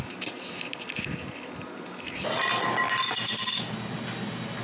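Clinking and clattering of tableware: a few small clicks, then a louder clattering burst with a bright ring, lasting about a second, around two and a half seconds in.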